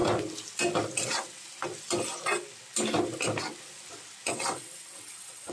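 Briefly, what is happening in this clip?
Flat metal spatula scraping and tossing mixed vegetables around a hot metal kadai: about a dozen quick, irregular scrapes over a faint sizzle of frying.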